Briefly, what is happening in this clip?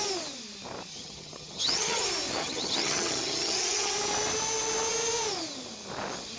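FPV racing quadcopter's brushless motors and propellers whining, heard from the camera on board, the pitch rising and falling with the throttle.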